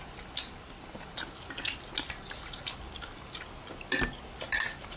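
Close-up eating sounds: chewing and wet mouth smacks from people eating chicken adobo and rice by hand, with scattered small clicks and two louder smacks about four and five seconds in.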